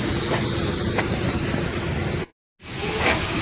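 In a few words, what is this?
background hiss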